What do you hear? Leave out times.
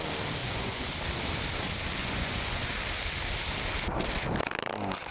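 RC flying wing heard from its onboard camera: a motor and propeller whine over rushing wind.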